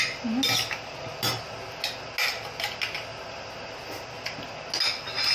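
Metal spoon clinking and scraping against a glass mixing bowl as a salad is tossed: several separate sharp clinks about a second apart, a quieter stretch, then a quicker cluster near the end.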